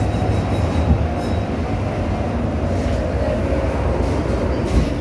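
V3A-93 tram running along the rails, a steady low rumble of wheels on track.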